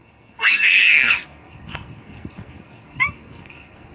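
Baby's high-pitched squeal, one loud call about a second long that rises and falls in pitch, then a short little squeak a couple of seconds later.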